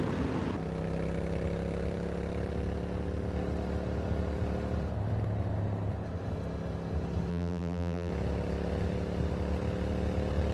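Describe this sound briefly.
Triumph Speed Twin parallel-twin engine running at a steady cruise under heavy wind rush.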